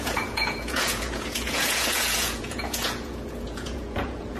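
Foil-wrapped Hershey's Kisses candies poured from a plastic bag, rattling and clinking into a small glass candy jar; the pouring is thickest about two seconds in, then thins to a few single clicks as the jar is handled and set on the tray.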